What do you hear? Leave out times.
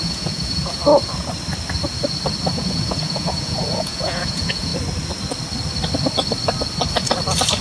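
Wild junglefowl clucking softly while they forage.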